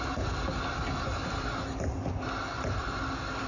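Wooden spatula stirring thick dal in a metal pot, with a few soft knocks and scrapes against the pot over a steady background hiss.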